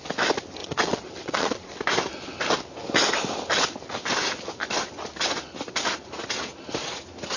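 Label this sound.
footsteps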